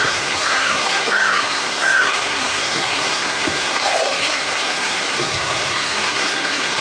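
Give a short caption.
Steady rush of running water from the polar bear enclosure's pool.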